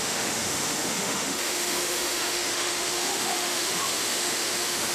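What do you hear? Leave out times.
Ice cream bar production-line machinery, a conveyor and a flow-wrapping machine, running with a steady hiss and hum.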